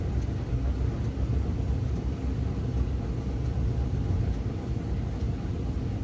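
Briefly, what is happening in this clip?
Strong dust-storm wind buffeting the microphone as a loud, uneven low rumble, with a faint steady hum underneath.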